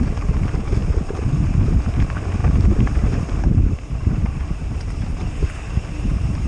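Mountain bike rolling over a loose gravel and dirt track: an uneven rattling rumble of tyres and frame jolting on stones, mixed with wind buffeting the microphone. The rumble eases a little about three and a half seconds in as the track gets smoother.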